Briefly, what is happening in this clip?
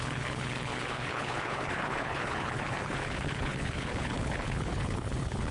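Hexacopter's six electric motors and propellers running in flight, heard close up: a steady multi-tone hum with a rushing airflow noise that swells and eases several times.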